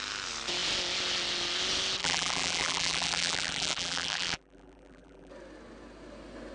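Lancia Delta HF Integrale rally car's turbocharged four-cylinder engine running as the car ploughs through a water ford, with heavy splashing and spray over it. The sound cuts off suddenly about four seconds in, leaving a quiet steady room hum.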